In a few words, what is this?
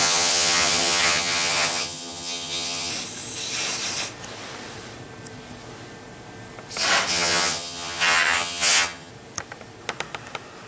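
aerosol spray can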